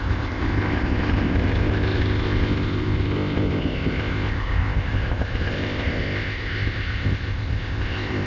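Motorcycle engine running while the bike is ridden, its note rising and falling as the throttle changes.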